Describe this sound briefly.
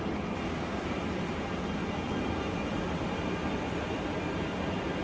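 Intercity train hauled by a red electric locomotive passing close along a station platform, with a steady loud rumble of the locomotive and coaches.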